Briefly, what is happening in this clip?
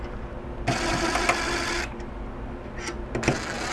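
DeWalt 20V MAX cordless drill/driver running in four short bursts, backing out the screws that hold the NAS's case fan.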